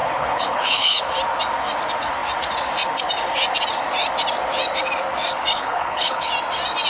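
Airbus A320-232's IAE V2500 jet engines on landing approach and touchdown: a steady rushing hum with a held whine. From about half a second in, a fast, uneven high chirping runs over it.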